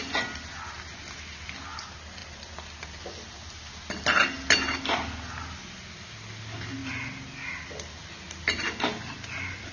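Steel ladle clinking and scraping against a black kadai while fried fish pieces are lifted out of hot oil, over a faint steady sizzle. The clinks come in clusters: near the start, in the middle, and near the end.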